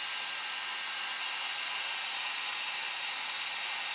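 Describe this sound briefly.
Heat gun blowing steadily, warming a chainsaw crankcase so its bearing bore expands to take a tight crankshaft bearing.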